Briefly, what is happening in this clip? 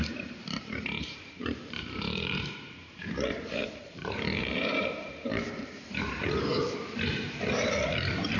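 A group of domestic pigs grunting, many short calls overlapping irregularly throughout.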